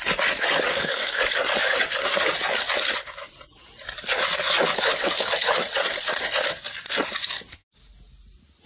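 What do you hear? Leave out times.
A mole's claws scratching and scrabbling on a plastic tub and through loose soil as it digs, a dense run of quick scratches.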